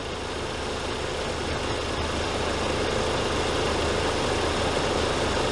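2004 Volkswagen Passat 1.8 turbo engine idling with the hood open: a steady running noise with a low hum, growing slightly louder, that stops abruptly at the end.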